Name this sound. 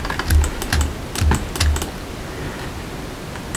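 computer keyboard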